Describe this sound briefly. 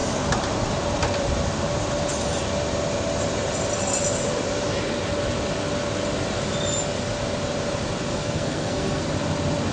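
Bucket truck's engine running with its hydraulic pump whining steadily as the ETI aerial lift's boom is raised and swung out.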